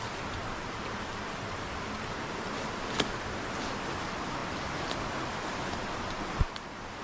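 Steady hiss of rain in woodland, with a few faint ticks and a single low thump about six and a half seconds in.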